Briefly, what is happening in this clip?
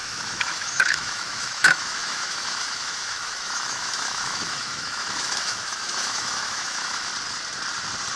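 Dirt bike engine running as the bike is ridden over a rough trail, heard from the rider's helmet camera.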